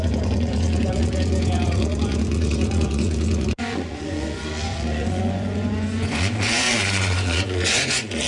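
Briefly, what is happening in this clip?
Peugeot 306 Maxi hill-climb car's engine idling steadily, with a few short blips of the throttle.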